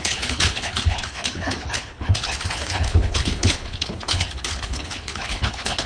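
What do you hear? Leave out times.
Irregular light ticking and shuffling on a hardwood floor, typical of a small dog's claws clicking on the boards as it moves, with dull low thumps mixed in.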